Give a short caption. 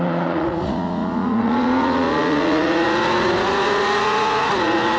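Porsche 991 GT3 flat-six with a Cup exhaust under hard acceleration.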